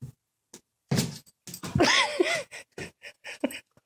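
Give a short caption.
Beagle puppy's paws thumping and scratching against a wall and wooden floor as it jumps at a laser dot, in a string of short knocks.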